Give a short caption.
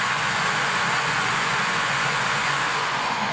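Bycon DMP-162 diamond core drill motor running free with a core bit fitted, giving a steady high-pitched whine.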